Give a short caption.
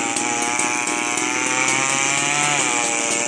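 Vintage two-man chainsaw engine running, its speed rising and falling over and over as it works.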